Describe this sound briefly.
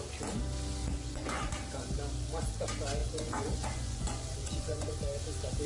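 Chopped onions sizzling in oil in an aluminium kadai, with a steel ladle stirring and scraping against the pan.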